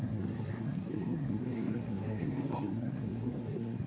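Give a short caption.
Steady, loud cabin noise inside an airliner on its descent to landing: engines and air rushing past the fuselage, heard from a window seat, with faint voices of passengers underneath.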